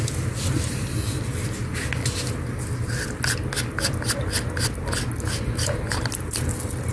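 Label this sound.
hose coupling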